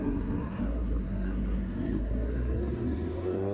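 Inline-four sport motorcycle engine accelerating away, its pitch rising steadily through the second half. A high hiss joins about three seconds in.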